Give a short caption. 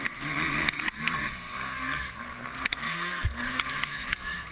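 Dirt bike engine heard from the bike itself, revving up and down over a rough trail.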